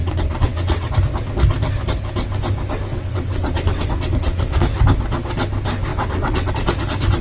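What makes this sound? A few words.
scratch card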